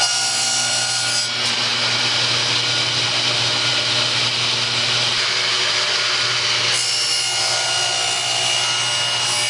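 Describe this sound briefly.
Craftsman 10-inch radial arm saw running steadily while its blade cuts a notch in a wooden board in repeated passes.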